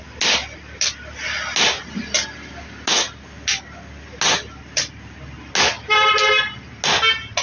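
Steady hammer blows on a steel top tool held with tongs on the eye of a forged adze (basula) on an anvil. About ten sharp metal strikes come roughly one every two-thirds of a second, and the last few ring on longer.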